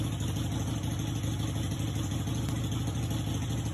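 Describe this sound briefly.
A steady, unchanging low mechanical drone with a fine rattly texture, loud throughout.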